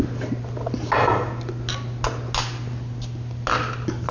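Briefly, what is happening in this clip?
Scattered metal clicks and clinks from hand tools and a small band clamp being handled while the clamp is fitted around the drive-shaft joint's rubber boot, with a steady low hum underneath.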